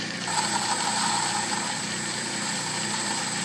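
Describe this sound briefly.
Atlas metal lathe running steadily under power while boring out a part.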